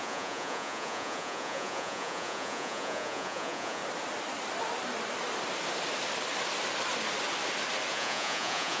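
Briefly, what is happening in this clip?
Rushing water of the Mekong River's rapids and cascades: a steady, loud wash of falling and churning water.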